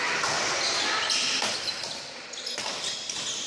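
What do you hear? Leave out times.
Badminton rally: rackets striking the shuttlecock in sharp knocks, and players' feet moving on the wooden court floor, with the echo of a large sports hall.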